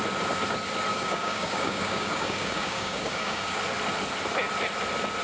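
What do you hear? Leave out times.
Motorboat engine running steadily under way while towing, mixed with the rush of the churning wake.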